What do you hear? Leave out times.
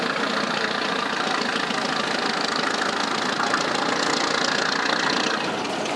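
An engine running steadily, with a dense, even hum.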